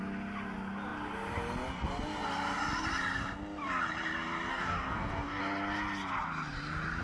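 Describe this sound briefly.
Cars drifting in circles on concrete: engines revving hard, the pitch rising and dipping again and again, with tyres squealing and skidding.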